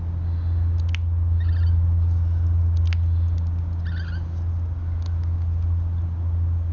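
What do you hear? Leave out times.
A steady low hum.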